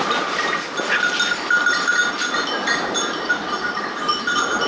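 Hunting dogs baying at a wild boar they are holding at bay, heard at a distance as short high yelps, with footsteps crunching through dry leaves.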